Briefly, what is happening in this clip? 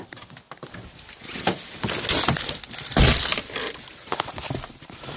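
Handling noise from a phone being moved around: irregular rustling and small knocks.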